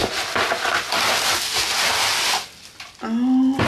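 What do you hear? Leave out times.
Cardboard box being opened and a bubble-wrapped item pulled out of it.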